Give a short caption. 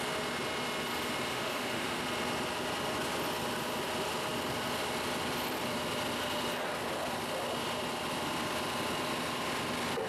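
Slow-moving rail train of flatcars loaded with rail-handling machinery passing close by: a steady metallic whine with several sustained high squealing tones from steel on steel, unbroken throughout.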